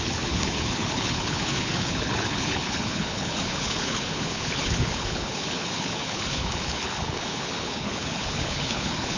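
Wind buffeting the microphone in low, uneven gusts over a steady hiss from a camping canister gas stove heating a pot of food.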